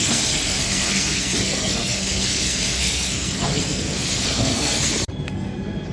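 A loud, steady hiss that cuts off suddenly about five seconds in, leaving a quieter low hum.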